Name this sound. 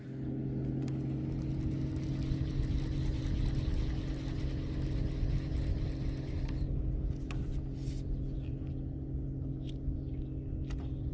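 boat motor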